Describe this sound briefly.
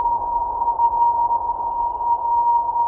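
A steady, fairly high-pitched tone over a narrow hiss, as on a space-to-ground radio channel heard with spacewalk video from the ISS. It begins a moment in and holds one pitch throughout.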